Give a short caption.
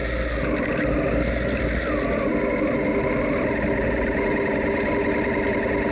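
Honda Africa Twin's parallel-twin engine running at low speed off-road, its pitch rising and falling with the throttle, heard from a camera mounted on the bike, with stretches of hiss.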